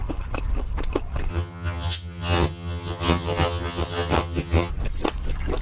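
Close-miked chewing of a crumb-coated fried cutlet: a dense run of crisp crunches in quick succession.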